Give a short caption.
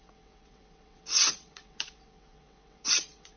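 Stainless-steel SOG Aegis FL folding knife blade slicing through a sheet of paper to test its sharpness.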